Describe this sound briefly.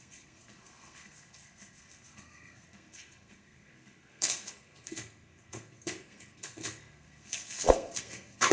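Hands pressing and smoothing a dough seal around the rim of a large aluminium cooking pot.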